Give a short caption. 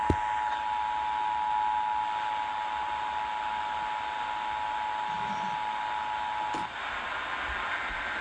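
Emergency Alert System two-tone attention signal (853 and 960 Hz sounding together) coming from a portable radio's speaker over a steady hiss.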